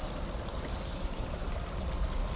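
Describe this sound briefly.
Wind rumbling on the microphone over a steady, even outdoor hiss, with no distinct events.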